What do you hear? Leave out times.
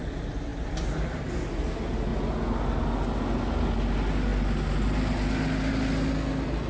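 Diesel engine of a Scania R tractor unit idling steadily.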